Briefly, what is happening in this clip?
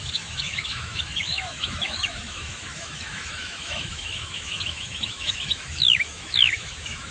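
Small birds chirping and twittering.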